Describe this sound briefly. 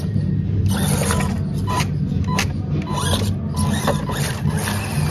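Small electric motor and gearbox of an RC scale Suzuki Jimny crawler whirring as it drives over dirt and dry leaves.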